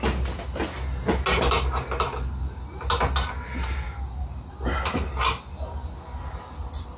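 Light, irregular metallic clicks and clinks of a spanner on the mirror nut and mount of a Honda Vision scooter's handlebar as the mirror is worked on.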